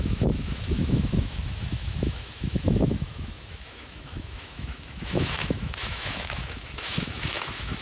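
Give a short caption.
A German shepherd pushing through dry undergrowth and fallen branches: irregular rustling and soft thuds.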